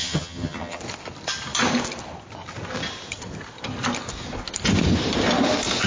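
Metal knocks, clanks and chain rattles as a Monarch 10EE lathe's motor-generator set, hanging from a gantry hoist, is worked loose inside its cast-iron base. About four and a half seconds in, the noise gets louder and busier as the heavy unit shifts and slides out of the base.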